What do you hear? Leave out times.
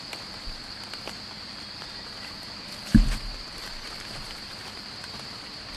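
Steady, high-pitched drone of insects such as cicadas or crickets.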